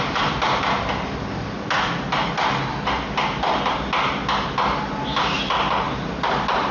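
Chalk tapping and scratching on a blackboard as letters are written by hand: irregular sharp taps, two or three a second, with a short pause about half a second in.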